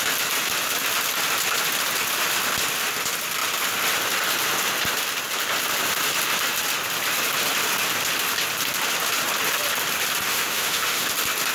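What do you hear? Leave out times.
Heavy rain mixed with small hail pelting wet pavement and foliage: a loud, steady hiss of downpour, dotted with many small sharp impacts.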